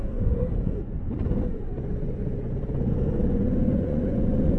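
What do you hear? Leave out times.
Kart engine running hard through a lap, its pitch rising on the straights and falling as it slows for corners.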